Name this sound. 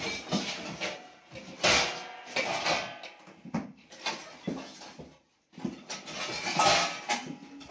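cookware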